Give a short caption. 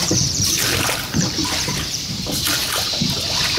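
Water splashing and sloshing around a small boat moving on a river, in irregular strokes over a steady high hiss.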